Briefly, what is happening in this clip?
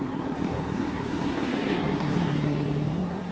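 A motor vehicle passing by on the road.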